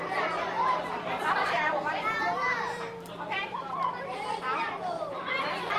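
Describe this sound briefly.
A crowd of young children talking and calling out over one another, many voices at once, over a steady low hum.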